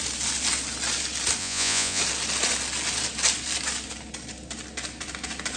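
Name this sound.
plastic packet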